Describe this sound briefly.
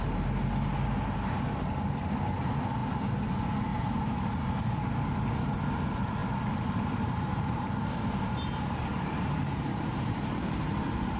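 Street traffic with vehicle engines running steadily.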